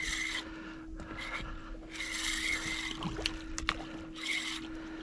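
A boat sits on the water with a steady low hum, while water slaps and splashes against the hull in short bursts every second or so.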